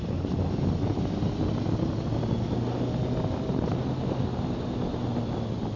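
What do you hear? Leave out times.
BMW K1300S inline-four motorcycle engine running on the move, its note rising and falling with the throttle, under heavy wind rush on the microphone.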